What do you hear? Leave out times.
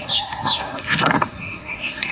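A flock of young chickens feeding, with many short, high cheeps and clucks.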